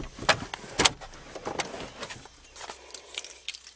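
Scattered clicks and knocks of handling in a car cabin, with keys jingling and a key going into the Subaru's ignition near the end; the engine is not yet running.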